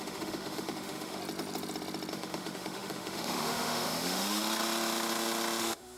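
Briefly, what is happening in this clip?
Radio-control model airplane's piston engine idling.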